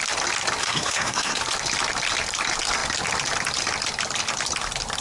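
Applause: many people clapping, a dense patter of hand claps that fades near the end.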